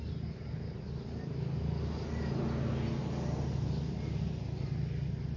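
A low, steady engine hum, like a motor vehicle, that swells about one and a half seconds in and eases near the end, over a steady high insect drone.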